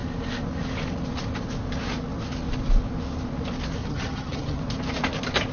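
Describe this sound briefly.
Parts of a foam RC F-16 jet being handled and pressed together on a table.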